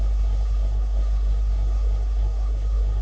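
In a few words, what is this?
electrical hum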